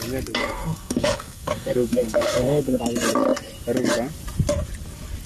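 Whole spices sizzling in hot oil in a large aluminium pot, stirred with a metal slotted ladle that scrapes and clicks against the pot again and again.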